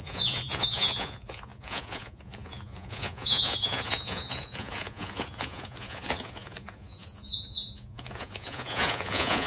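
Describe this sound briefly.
A metallised plastic snack pouch (Haldiram's Soya Sticks) crinkling and rustling as it is cut with scissors and pulled open by hand, in uneven spells with short pauses. Short high chirps sound now and then over the crinkling.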